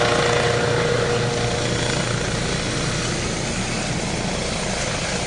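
Helicopter hovering low as it comes in to land, its rotor and turbine running steadily. A whine in the engine sound fades out within the first second or two, and the overall level eases slightly.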